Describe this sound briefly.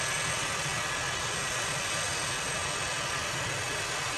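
Jet engines of a large high-wing military transport aircraft running at low, taxi-level thrust as it rolls along the ground: a steady rumble with thin, steady whine tones above it.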